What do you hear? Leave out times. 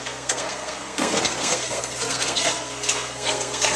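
Compact excavator's diesel engine running steadily while its bucket and hydraulic thumb pry up and break concrete slabs: concrete scraping and grinding.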